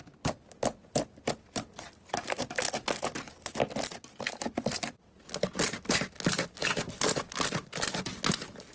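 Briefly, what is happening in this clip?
Slime being pressed, squeezed and poked by hand, giving dense runs of sharp crackling clicks and pops from trapped air, with quieter stretches in between.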